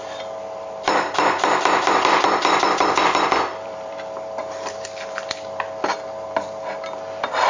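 A chef's knife chopping an onion on a cutting board: a quick run of knife strikes, about six a second, for about two and a half seconds, then a few scattered taps.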